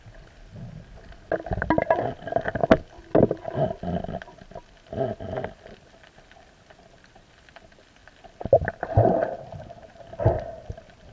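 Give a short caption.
Muffled underwater noise picked up by a camera in its housing: three spells of knocks and clatter.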